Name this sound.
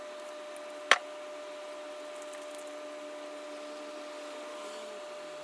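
cloth rubbing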